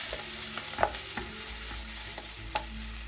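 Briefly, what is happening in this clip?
Shelled freshwater clam meat (hến) sizzling in a hot metal frying pan over a wood fire as it is tipped in and stirred, with many sharp clicks and knocks from the stirring.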